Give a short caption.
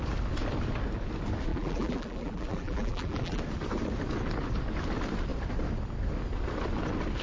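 Commencal Meta SX V4 enduro mountain bike descending a dirt and leaf-covered singletrack at speed: continuous wind rush over the chest-mounted GoPro and tyre roar on the dirt, with frequent rattles and knocks as the bike clatters over bumps.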